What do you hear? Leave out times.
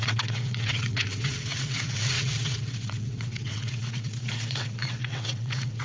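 Continuous irregular crunching, crackling and scraping in dry dirt and debris, over a steady low hum.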